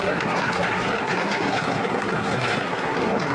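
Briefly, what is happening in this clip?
Narrow-gauge steam train running steadily, the carriage wheels clattering on the track with the locomotive's running noise in front.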